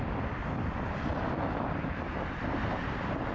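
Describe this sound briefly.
Steady jet engine noise of an Airbus A330-300 with Rolls-Royce Trent 700 engines climbing out after takeoff and passing away overhead.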